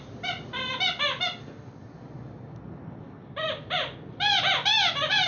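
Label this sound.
squeaky toy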